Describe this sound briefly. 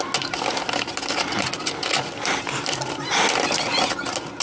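Paper being handled and worked with scissors in a sped-up recording: an irregular run of crinkles, taps and clicks.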